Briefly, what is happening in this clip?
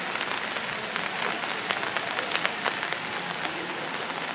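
Steady rain falling: an even hiss dotted with many small ticks of drops.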